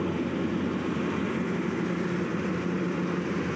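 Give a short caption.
Engine-driven seed cleaning and grading machine running steadily: a constant mechanical drone with a few steady low tones, along with the rattle of its shaking sieve and seed pouring through it.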